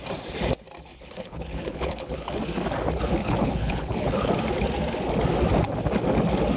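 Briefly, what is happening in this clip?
Onboard sound of a cyclocross bike ridden fast over a bumpy grass course: wind rushing over the microphone.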